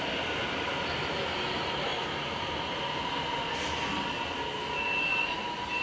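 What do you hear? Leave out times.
Fuzhou Metro train running.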